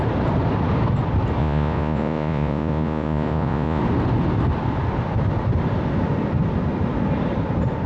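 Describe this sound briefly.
Steady wind rush and rolling road noise from riding a bicycle, buffeting an action camera's microphone as a constant low rumble.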